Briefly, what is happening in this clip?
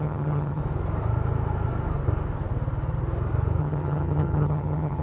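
Small motorcycle engine running steadily as the bike is ridden.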